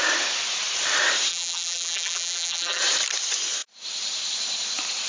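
Outdoor background with a steady hiss and camera-handling noise: a few small clicks and a sharper knock a little after three seconds in. The sound drops out for a moment at an edit just before four seconds.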